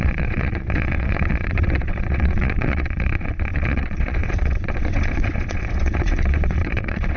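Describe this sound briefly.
Power Wheels ride-on toy car driving over pavement: its electric drive motors whir steadily and its plastic wheels rumble on the asphalt.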